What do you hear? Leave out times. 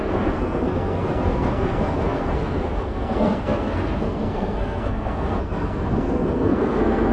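Boss DXT V-plow blade scraping snow across pavement, pushed by a Chevy 3500HD pickup whose engine runs underneath as a steady low rumble. The rough scraping swells in long stretches and eases between them as the truck pushes and backs off.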